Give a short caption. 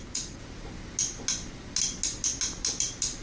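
Small signal relays on a stereo input selector board clicking as a rotary encoder steps through the input channels.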